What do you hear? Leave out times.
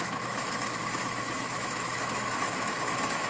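Electric pencil sharpener grinding a colored pencil to a point.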